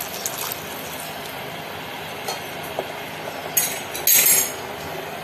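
Hot water poured into a stainless steel pot of simmering vegetables, with a steady low hiss underneath. About three and a half seconds in come a couple of sharp metallic clinks of steel on steel.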